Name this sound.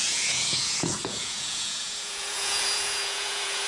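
power tool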